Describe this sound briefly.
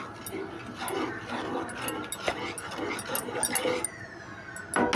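Wooden spatula stirring thickened milk and sugar in a non-stick kadai, scraping and clicking against the pan.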